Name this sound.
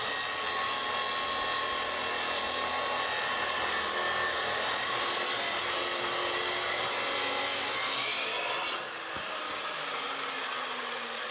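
metal-cutting saw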